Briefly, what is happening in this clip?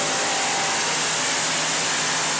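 Modified pulling tractor with several supercharged V8 engines revving up and climbing in pitch as it launches.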